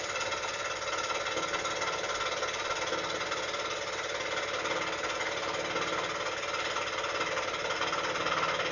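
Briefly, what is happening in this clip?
RBI Hawk 226 scroll saw running steadily, its reciprocating blade cutting through wood.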